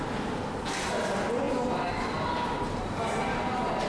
Rue Gabriel Péri, Saint-Denis, France - Galerie Marchande Rosalie
This recording is one of a series of recording mapping the changing soundscape of Saint-Denis (Recorded with the internal microphones of a Tascam DR-40).
27 May 2019